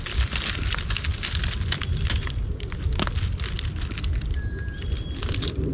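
Footsteps crunching through dry leaf litter and brush off-trail, with irregular crackles and snapping twigs.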